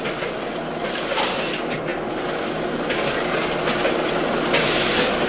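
Steady rumble and hum of factory machinery, with a few faint clicks.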